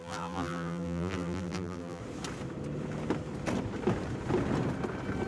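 Vehicle driving, with steady road and engine noise, a low hum in the first couple of seconds and scattered sharp ticks.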